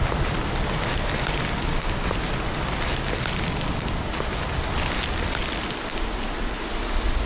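Footsteps through dry leaf litter and twigs, with three sharp cracks of twigs snapping about two seconds apart, over a steady rumble of wind on the microphone.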